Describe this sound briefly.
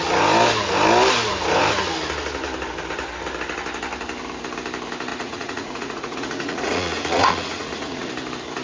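Ryobi petrol line trimmer engine idling after a cold start with the choke off.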